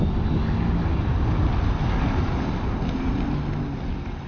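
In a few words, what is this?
boat engine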